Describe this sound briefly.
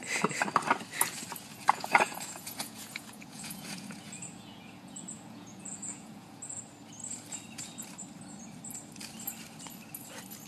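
A dog sniffing hard in short bursts, tracking a chipmunk's scent.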